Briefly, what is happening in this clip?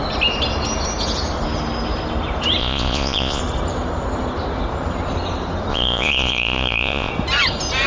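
Wild songbirds singing: high warbling, trilling phrases.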